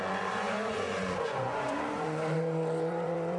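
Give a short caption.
Volvo 940 rally car's engine accelerating hard as it approaches and passes.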